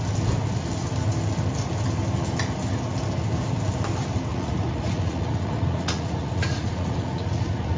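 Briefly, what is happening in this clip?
Oil sizzling in a stainless steel wok, a steady hiss throughout, with occasional sharp clinks of a metal spatula against the pan.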